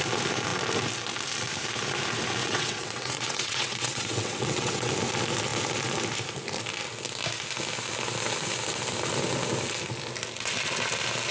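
Sugar on top of leite creme sizzling as a red-hot burning iron is pressed onto it, burning the sugar into a caramel crust; a steady sizzle with scattered small ticks.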